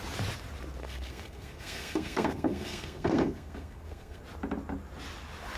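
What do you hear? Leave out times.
Handling noises on a wooden crib: a few soft knocks and rubs.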